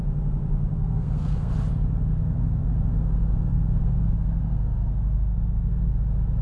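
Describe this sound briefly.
The fuel-injected Chrysler 440 cubic-inch (7.2 L) V8 of a modified 1974 Jensen Interceptor on the move, giving a deep, steady throb. The engine note steps to a new pitch a few times as the load or road speed changes.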